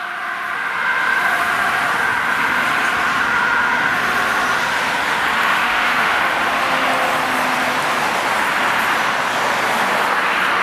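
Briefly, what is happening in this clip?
Ambulance two-tone siren alternating high and low.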